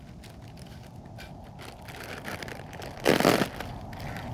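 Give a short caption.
Foil potato-chip packets (Lay's) crinkling and rustling as they are torn open and shaken out, with the chips crackling onto a plate. The crackling is irregular, with several louder crackles along the way.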